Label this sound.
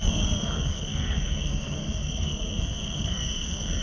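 insects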